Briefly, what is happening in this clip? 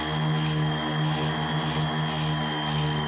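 Quadcopter's electric motors and propellers running steadily in flight, heard close up from on board: a low drone with steady high whining tones over it.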